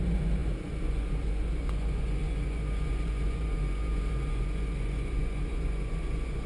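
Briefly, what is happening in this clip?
Bulldozer's diesel engine running steadily.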